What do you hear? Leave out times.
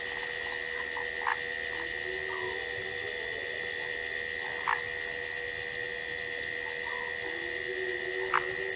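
Night chorus of frogs and insects at a waterhole: a fast, continuous high chirping and steady trilling tones.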